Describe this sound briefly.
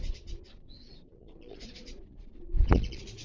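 Small finches, European goldfinches among them, chattering and singing, with fast rattling trills and short chirps.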